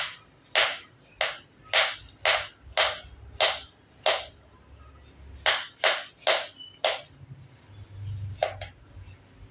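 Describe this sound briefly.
Knife blade chopping down through a potato onto a plastic cutting board.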